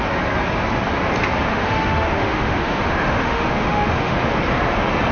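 Steady city street noise of passing road traffic, an even rumble and hiss, with a faint click about one and a half seconds in.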